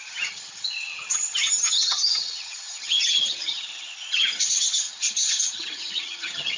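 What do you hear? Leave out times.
A flock of budgerigars chattering, with many overlapping high chirps and warbles.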